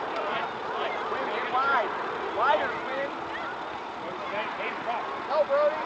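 Indistinct shouts and calls of players and spectators carrying across an outdoor soccer field: short rising and falling voices over a steady background hum.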